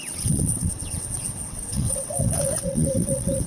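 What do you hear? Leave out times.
Birds calling in the bush.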